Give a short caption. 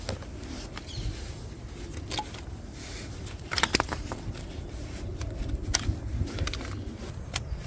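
Hand-tool work on a motorcycle: scattered metal clicks and knocks.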